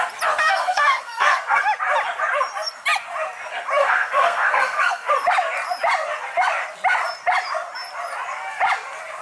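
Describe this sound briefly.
A pack of leashed hunting dogs barking and yelping, many at once, in a dense overlapping chorus without a break.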